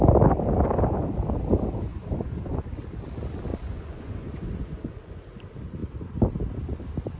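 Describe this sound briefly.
Strong wind buffeting the microphone.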